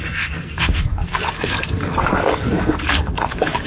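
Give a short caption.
Kayak being paddled: water splashing and trickling off the paddle blades, with small knocks on the plastic hull over a steady low wind rumble on the microphone.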